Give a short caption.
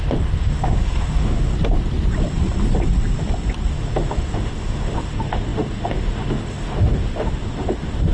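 Wind buffeting the microphone and water slapping against a bass boat's hull as a steady low rumble, with many light clicks and knocks scattered irregularly throughout.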